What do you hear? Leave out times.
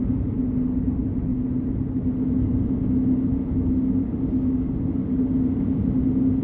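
Vehicle engine and road noise heard from inside a car, a steady low hum whose pitch creeps up slightly.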